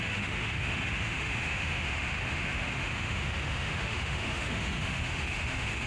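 Steady outdoor background noise of a city park: a low rumble with an even hiss over it and no distinct event.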